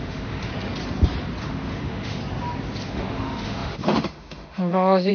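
Steady supermarket background noise with faint distant voices, and a single knock about a second in. Near the end it gives way to a brief scraping sound and a person's voice.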